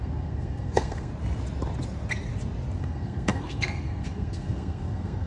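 Tennis rally on a hard court: a few sharp pops of racket strings striking the ball and the ball bouncing, the loudest about half a second in and two more close together near the end, over a steady low background rumble.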